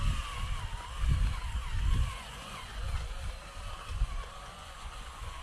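Gas burner under a large cooking pan, hissing steadily with a faint wavering whistle and a few low bumps.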